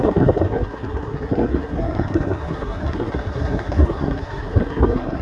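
Fordson Model N tractor's four-cylinder engine running unevenly under load as it pulls a plough.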